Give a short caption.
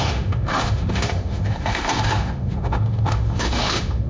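Handling noise: clusters of sharp clicks and short rattles as small metal tools clatter in a metal tin and one is picked out.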